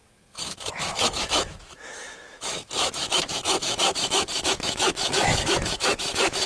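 Hand saw cutting through a piece of wood: a few strokes about half a second in, a short pause, then a steady run of back-and-forth strokes, about three a second.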